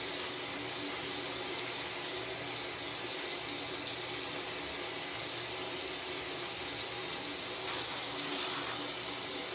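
Bathroom sink tap running, a steady rush of water.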